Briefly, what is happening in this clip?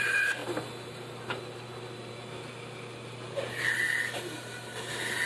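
Band saw running with a steady hum.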